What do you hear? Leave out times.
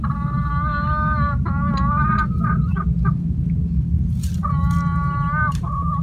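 Hens clucking and calling while pecking at scattered oats.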